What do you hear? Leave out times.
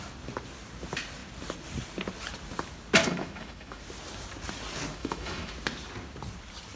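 Footsteps on a hard terrazzo floor, a string of irregular light taps.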